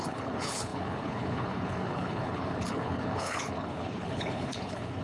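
Eating sounds over a steady background rumble: two short slurps of creamy carbonara pasta, about half a second in and again about three seconds in, and a light click near the end, typical of a fork on a ceramic bowl.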